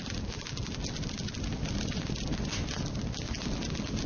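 Fire crackling in a fireplace: a dense, irregular run of pops and snaps.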